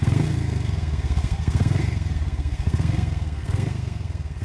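Seeley G50's 499cc single-cylinder racing engine running, its exhaust note swelling and easing a few times.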